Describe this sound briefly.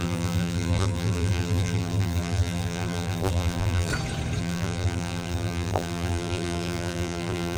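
Water running and trickling steadily over a low, steady hum, with a few isolated sharp clicks.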